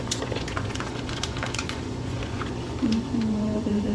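Plastic bag of shredded cheese crinkling as a hand reaches in and pulls out cheese to sprinkle. About three seconds in, a woman starts humming a tune.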